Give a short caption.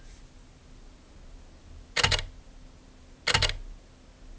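Mechanical shutters of a Canon EOS R6 and an EOS R6 Mark II fired in single-shot mode.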